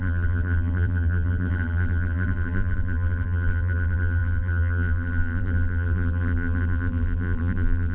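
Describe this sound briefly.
Snowmobile engine running steadily at cruising speed, recorded close up from a camera on the machine's hood, with a constant whine over the engine drone.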